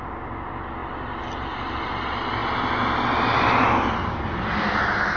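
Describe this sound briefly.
A vehicle passing on the road.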